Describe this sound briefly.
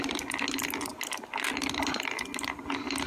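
Glass marbles rolling down a cardboard-and-wood chute with a steady low rumble, clicking irregularly against stick deflectors. They clatter into a plastic toy dump truck's bed full of other marbles.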